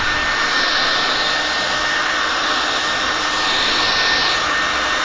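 Handheld hair dryer running steadily, a steady rush of air with a thin steady whine, drying thick, damp hair. Its hiss swells a little twice as it is moved about.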